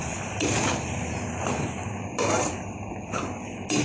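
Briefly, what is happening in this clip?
Metal spatula scraping and knocking against a metal kadhai as sauced macaroni is stirred, a handful of irregular clinks and scrapes.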